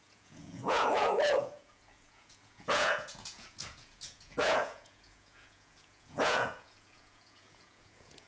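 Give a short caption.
Staffordshire bull terrier cross German shepherd barking in play: about a dozen sharp barks, some in quick runs of three.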